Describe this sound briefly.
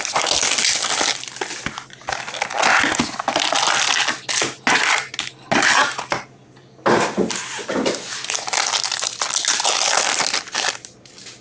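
Plastic wrap and foil card packs crinkling and tearing as a Skybox Metal Universe hockey card box is unwrapped and its packs ripped open.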